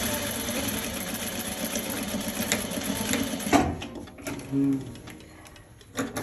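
Industrial single-needle sewing machine running at speed for about four seconds as it stitches a seam around a fabric hat brim, then stopping. A few short knocks follow as the fabric is handled.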